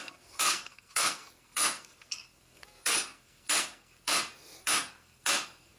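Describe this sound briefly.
Hand hammer striking the top die of a Smithing Magician guillotine tool on the anvil, cutting off a hot steel bar.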